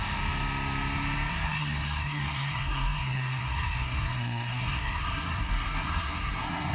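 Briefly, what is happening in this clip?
Honda sport bike's engine running hard on a track lap, heard from an onboard camera with wind rush over the microphone.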